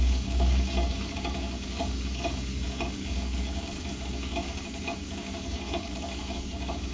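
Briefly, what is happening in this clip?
Tomato slices frying in butter in a skillet: a soft, steady sizzle with faint scattered pops, while pieces of ham are laid into the pan.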